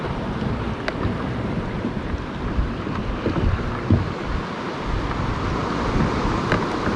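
Wind rumbling on the microphone over water lapping at a sea kayak, with a few light clicks, one about half a second in and one near the end.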